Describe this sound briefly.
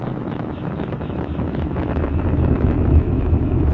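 Falcon 9 rocket's nine first-stage Merlin engines firing during the climb shortly after liftoff: a steady rushing noise.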